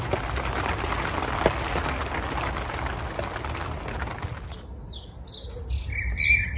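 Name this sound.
rain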